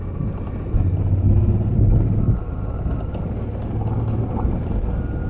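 Motorcycle riding: a 2005 Honda Transalp 650's V-twin engine running low and steady, a little louder from about a second in.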